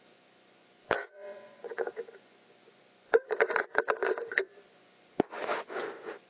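Single shot from a .22 PCP air rifle, the Walther Reign M2, a sharp crack about a second in. It is followed by scattered small clicks, a quick run of sharp clicks a couple of seconds later, and a short rustle near the end.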